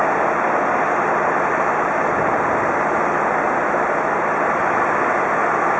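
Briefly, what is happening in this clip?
A steady, even rushing noise at a constant loud level.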